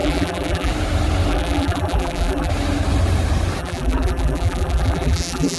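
Dump truck's diesel engine running steadily as a low rumble while the raised tipper body unloads earth, with a brief hiss and a short falling tone near the end.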